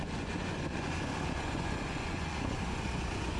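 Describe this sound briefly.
Enduro dirt bike engine running while riding, its pitch rising and falling with the throttle over a steady rush of noise.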